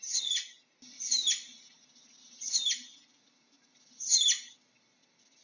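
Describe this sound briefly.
Flying squirrel calling.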